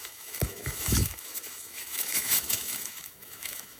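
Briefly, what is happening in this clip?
Rustling and crinkling from a person moving through forest undergrowth while picking mushrooms.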